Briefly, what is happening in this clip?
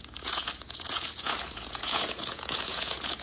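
Wrapper of a trading-card pack crinkling and tearing as the pack is ripped open.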